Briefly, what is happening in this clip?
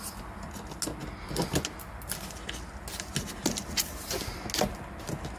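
Irregular small plastic clicks, taps and scrapes as a screwdriver pries the dashboard speaker grille of a Mercedes W124 loose and the grille is lifted out.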